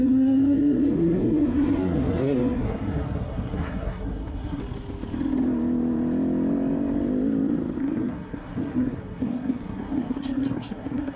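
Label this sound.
motorcycle engine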